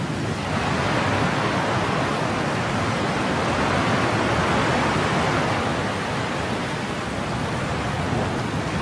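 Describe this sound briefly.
Sea ambience.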